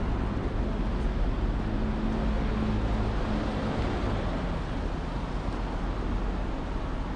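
Street traffic noise: a steady wash of passing vehicles, with a low engine hum that comes and goes about one and a half to three and a half seconds in.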